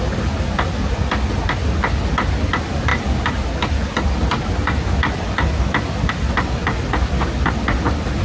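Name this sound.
tool strikes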